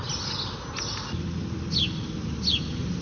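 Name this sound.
house sparrow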